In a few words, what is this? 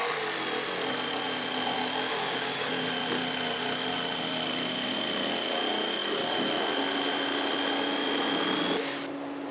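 power tool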